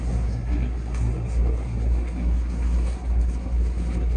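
Steady low rumble and hum inside the driver's cab of a 207 series electric train standing at a platform, with a few faint clicks.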